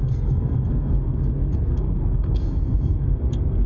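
Steady road and engine rumble inside a moving car's cabin. A few faint clicks and a short hiss sound over it midway.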